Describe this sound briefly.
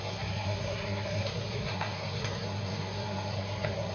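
Zanussi IZ washing machine running in service mode, its drum turning with a steady low hum and a steady higher motor whine. Light ticks and clicks come at irregular intervals through it.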